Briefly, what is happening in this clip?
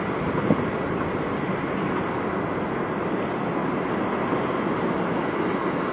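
Walking dragline excavator at work: a steady mechanical drone from its winches and drive machinery.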